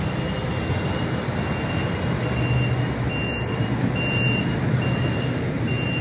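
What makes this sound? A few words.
reversing alarm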